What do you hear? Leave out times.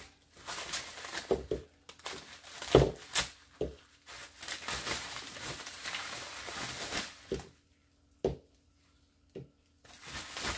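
Bubble wrap crinkling as small plastic gel polish bottles are unwrapped from it, with a few light knocks as the bottles are set down on a table.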